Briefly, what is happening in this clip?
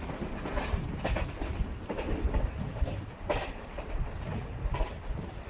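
Passenger train coach running along the track: a steady rolling rumble with frequent sharp clacks as the wheels pass over rail joints, busier in stretches.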